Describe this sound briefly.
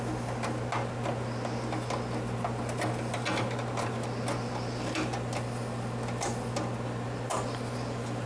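Sleeved PC power cables and their plastic connectors being handled inside a steel PC case: scattered light clicks and knocks, a few sharper ones, over a steady low hum.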